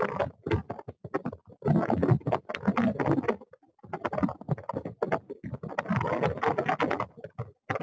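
Garbled, choppy audio from an open microphone on a video call. It breaks up into fragments with sudden drop-outs and interference, and no words can be made out.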